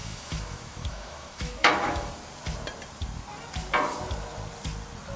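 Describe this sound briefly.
Metal tongs lifting seared scallops off a hot Blackstone steel griddle one at a time.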